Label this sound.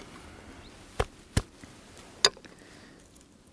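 knife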